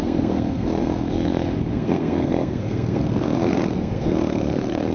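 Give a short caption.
Apollo RFZ pit bike's single-cylinder four-stroke engine running under way, heard close from the rider's helmet.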